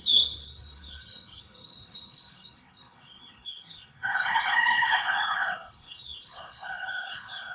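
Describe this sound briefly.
Small birds chirp rapidly and without a break over a steady high insect buzz.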